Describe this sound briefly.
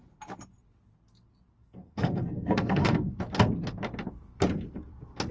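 Metal clicks and knocks as pliers work the autovent's metal arm and bracket against an aluminium greenhouse window frame.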